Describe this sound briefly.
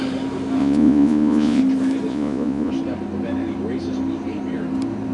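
A steady mechanical hum of even pitch runs throughout, with a few faint clicks and knocks over it.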